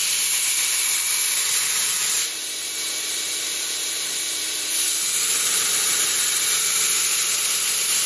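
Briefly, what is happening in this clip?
Belt grinder running a coarse 24-grit abrasive belt, grinding a steel knife blade's bevel held in a jig.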